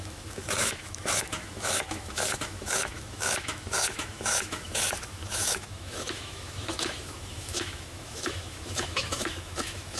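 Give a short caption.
Kitchen knife chopping an onion on a wooden cutting board.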